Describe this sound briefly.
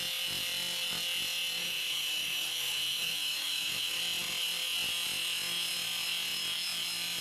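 Handheld angle grinder running steadily, its abrasive disc grinding the cutting edge of a steel lawn mower blade to sharpen it.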